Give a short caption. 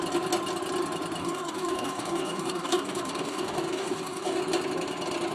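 Sawmill running steadily while sawing a log: a constant mechanical noise with a steady hum, and a few sharp clicks scattered through.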